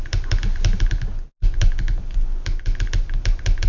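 Pen stylus tapping and scratching on a drawing tablet during handwriting: a quick, irregular run of light clicks with soft knocks through the desk.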